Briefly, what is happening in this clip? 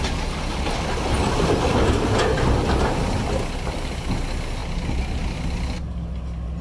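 Bulldozer's diesel engine running steadily.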